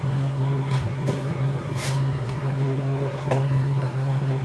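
Steady low machine hum, with a faint steady high tone above it and a few faint brief rustles.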